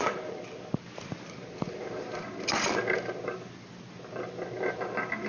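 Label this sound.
servo mechanism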